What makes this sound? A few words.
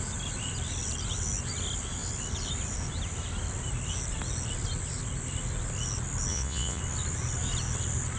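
birds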